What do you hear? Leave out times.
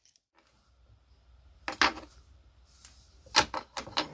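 Scattered metallic clicks and clinks of steel door-closer parts being handled.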